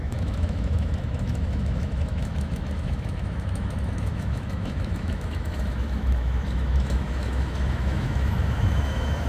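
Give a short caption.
Low, steady rumble of road vehicles.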